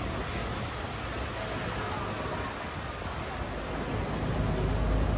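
Traffic noise from a moving double-decker bus: a steady low rumble of the bus running, with street noise, swelling louder near the end.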